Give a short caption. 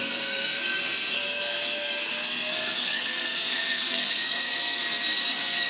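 Corded electric drill boring into a steel mounting plate.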